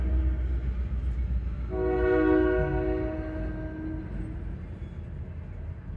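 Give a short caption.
Diesel locomotive's multi-note air horn sounding two blasts.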